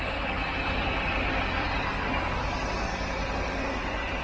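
A delivery van's engine running close by with a steady low rumble.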